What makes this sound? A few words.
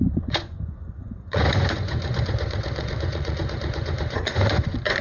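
sewing machine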